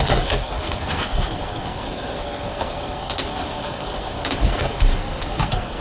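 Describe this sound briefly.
Computer keyboard typing: runs of quick key clicks broken by short pauses.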